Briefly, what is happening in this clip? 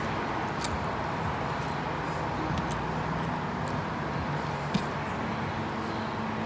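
Eating by hand: chewing and lip smacks, with a few short sharp clicks as fingers scoop rice and chicken off a metal tray, over a steady background hum.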